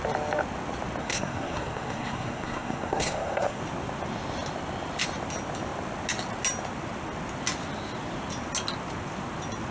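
Steel straight edge and feeler gauge being handled on a cylinder head's face while it is checked for warpage: scattered light metallic clicks and ticks, about nine at irregular intervals, with a couple of brief squeaks.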